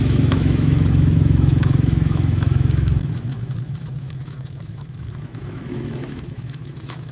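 A low, steady engine-like hum that cuts off abruptly about three seconds in, followed by faint scattered ticks.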